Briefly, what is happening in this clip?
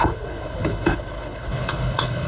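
Irregular light clicks and knocks of hard objects being handled.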